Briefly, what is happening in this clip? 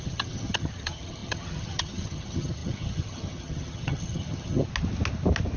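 Screwdriver being hammered and pried into a green coconut's husk.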